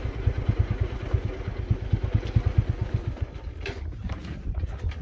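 Motorcycle engine running at low speed with a quick, even thumping beat, which drops away about three and a half seconds in; a few light clicks follow near the end.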